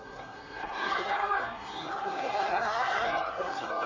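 Several people talking and calling out over one another at once, in high-pitched voices. It gets louder about a second in.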